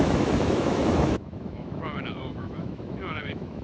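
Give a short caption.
Spillway floodwater rushing down rocky rapids, a steady rushing noise, with wind buffeting the microphone.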